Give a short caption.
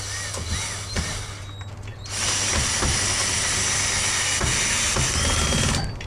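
Cordless drill driving screws overhead to anchor a tree branch: a softer run.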